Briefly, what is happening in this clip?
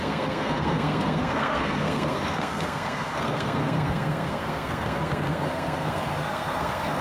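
A 7¼-inch gauge miniature railway train running along its track: a steady rumble from the ride-on cars' wheels on the rails, with occasional light clicks.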